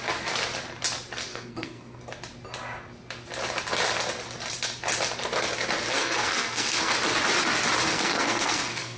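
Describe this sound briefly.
Clear plastic bag crinkling and rustling as raw shrimp are shaken inside it to coat them in oat fiber.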